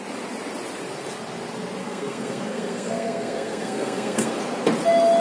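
Fujitec lift's arrival chime: a two-note ding-dong, a higher tone stepping down to a lower one, about five seconds in, over the steady hum of the lift lobby. A couple of light knocks come just before it.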